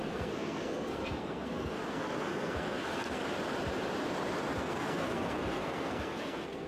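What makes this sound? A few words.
ocean waves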